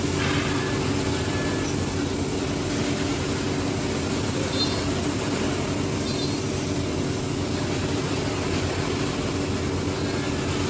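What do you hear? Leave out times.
Woodmaster Master-T4 five-axis CNC machining centre running, its spindle and router bit carving wooden chair seats.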